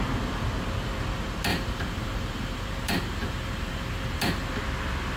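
Half-inch drive click-type torque wrench set at 55 foot-pounds clicking as it breaks over when pulled clockwise on a torque tester: a faint click at the start, then three sharp clicks about a second and a half apart, over a steady low hum.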